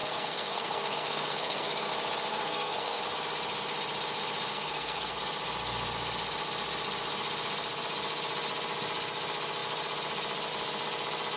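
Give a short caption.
Weeden 902 model steam engine running under steam at a steady speed, a fast, even mechanical chatter with a constant hiss.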